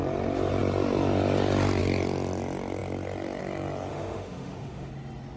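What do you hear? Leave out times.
Kawasaki Caliber motorcycle engine running as the bike is ridden past.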